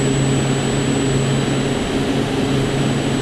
While walking, I made a stop near a wind turbine. This recording is the strong and unpleasant noise inside the wind turbine column.
La Bruyère, Belgium